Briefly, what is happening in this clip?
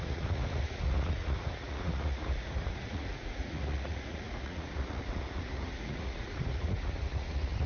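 Wind gusting on the microphone, over a steady rush of a mountain stream.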